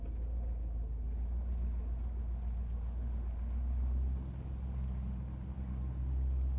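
Jeep engine running steadily under load as it drives through deep mud and water, with the mud tire churning and splashing. The engine eases off about four seconds in, then picks up again about a second and a half later.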